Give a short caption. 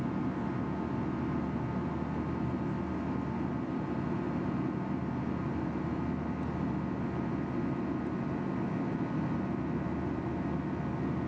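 Steady cabin noise inside a Boeing 737-800 climbing after takeoff: the low, even drone of its CFM56 turbofan engines and the airflow over the fuselage, with a few faint steady whining tones above it.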